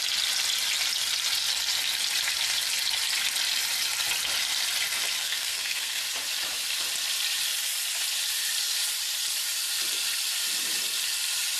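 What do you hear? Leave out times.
Beef short ribs searing in very hot olive oil in a frying pan: a steady, loud sizzle and spatter.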